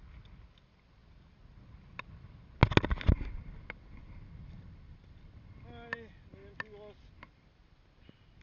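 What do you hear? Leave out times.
A brown trout being released by hand into a lake at the bank's edge.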